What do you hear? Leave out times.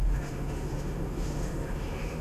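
Road and engine noise inside a moving car's cabin.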